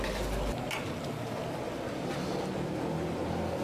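Steady rushing kitchen noise, with two sharp knocks, one at the start and one about a second in, and a low hum that cuts off under a second in.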